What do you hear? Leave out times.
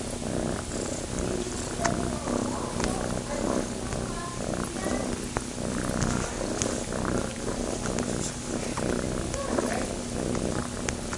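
Tabby kitten purring steadily right against the microphone as it nuzzles into a shirt, seeking to nurse, with scattered small clicks and rustles.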